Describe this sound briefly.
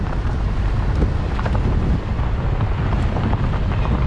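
Steady rushing roar of a waterfall mixed with heavy wind rumbling on the microphone, with no break.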